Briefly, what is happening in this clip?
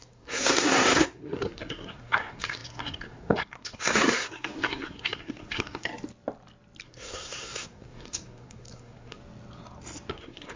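Close-miked eating of jjajang ramyun (Chapagetti) noodles: several loud slurps of the saucy noodles, with wet chewing and small mouth clicks between them.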